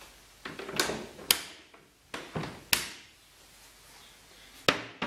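Concealed cup hinges on a wooden cabinet door being clipped onto their mounting plates and the door being swung: several sharp clicks and knocks, the loudest one near the end as the door is closed.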